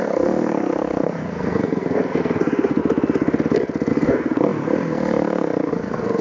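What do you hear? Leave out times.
Dirt bike engine running under way, its pitch rising and falling as the throttle is opened and closed over rough trail, with a few knocks from the bike jolting over rocks and roots.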